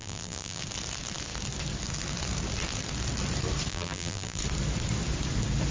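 Magnesium ribbon burning in air, a fizzing hiss dotted with many small crackles that grows gradually louder.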